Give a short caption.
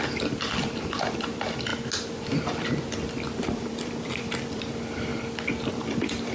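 A man biting and chewing braised duck wings held in his hands, with many short sharp clicks at irregular intervals.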